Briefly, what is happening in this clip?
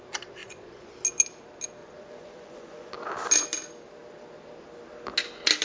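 Hand tools and small metal parts clinking and tapping against the DoAll drill press head as it is taken apart.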